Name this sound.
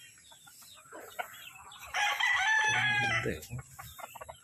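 rooster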